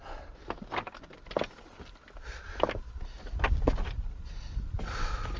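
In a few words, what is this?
breathing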